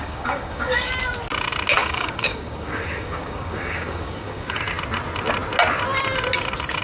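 A metal fork clinking sharply against a ceramic plate a few times, loudest about two and six seconds in. Between the clinks a cat meows several times in short rising-and-falling calls.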